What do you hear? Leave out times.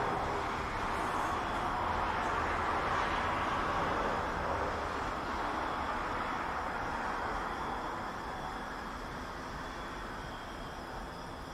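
Road traffic noise.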